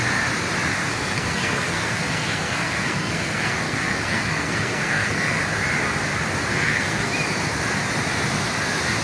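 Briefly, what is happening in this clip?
Crows cawing over a steady background rush.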